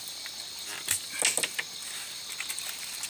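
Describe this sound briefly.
Scattered light clicks and knocks of handling on a bamboo-slat floor as meat on a bamboo skewer and leaves are moved about.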